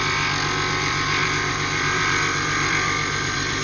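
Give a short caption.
Wood lathe motor running with a steady hum while a carbide cutter shaves a spinning wooden spindle, the hiss of the cut coming and going with each pass.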